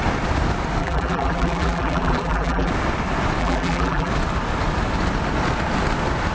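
Steady road and wind noise of a vehicle moving at highway speed, heard from inside the cabin: an even rushing hum that does not change.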